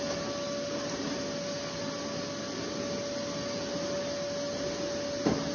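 Canister wet-and-dry vacuum cleaner running steadily with a high whine as its floor tool is worked over carpet. A single knock about five seconds in.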